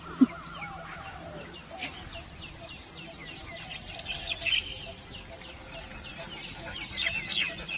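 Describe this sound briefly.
Birds chattering, heard faintly in about half a dozen short bursts of rapid high notes with quiet between them.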